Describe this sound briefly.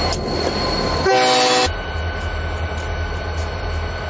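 Union Pacific diesel locomotive rumbling steadily as it rolls past up close.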